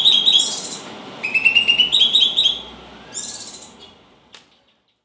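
A songbird singing three quick phrases of rapid repeated chirps, the middle phrase stepping up in pitch, dying away near the end.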